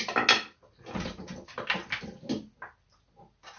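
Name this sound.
food into pot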